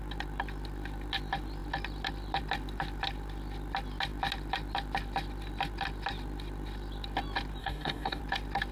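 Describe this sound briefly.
Blue tit pecking at the wooden inside of the nest box.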